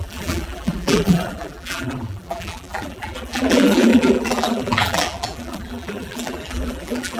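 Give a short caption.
Puppy's paws and claws tapping and scraping on a plastic exercise step: scattered light knocks and clicks.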